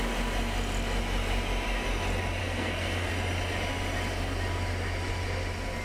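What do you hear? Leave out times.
Stainless-steel passenger cars of a train rolling slowly by, with a steady rumble of wheels on rail and a low, even hum.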